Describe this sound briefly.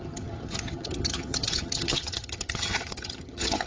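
Foil wrapper of an Upper Deck MVP hockey card pack being torn open and crinkled by hand.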